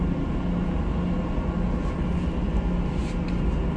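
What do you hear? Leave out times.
Steady low hum of a merchant ship's engines and machinery under way, with several constant tones over a rushing hiss.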